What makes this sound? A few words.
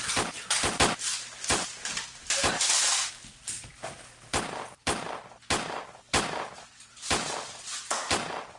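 impacts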